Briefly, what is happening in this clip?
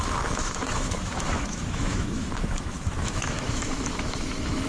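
Mountain bike running fast down a dirt singletrack: tyres rolling over earth and dry leaves, with many small clicks and rattles from the bike. A steady rumble of wind buffets the microphone.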